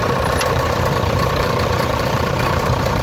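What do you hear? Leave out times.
Diesel engine of a vintage Fordson Dexta tractor running steadily.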